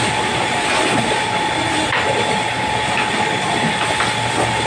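Sheep feeding at a trough of fresh-cut grass: chewing and grass rustling, with scattered small clicks and knocks and one sharper knock about two seconds in. A faint steady tone runs underneath.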